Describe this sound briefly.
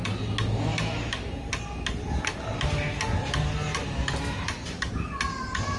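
Antique German owl-shaped pendulum wall clock ticking steadily.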